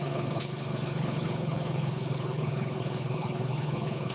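Small engine running steadily at a constant speed, with a brief click about half a second in.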